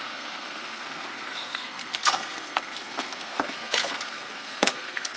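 Water trickling steadily in a boat's livewell. A few short sharp taps stand out over it, the clearest near the middle and about a second before the end.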